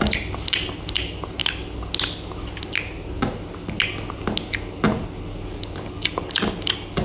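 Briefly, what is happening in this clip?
A dog eating from a stainless steel pot.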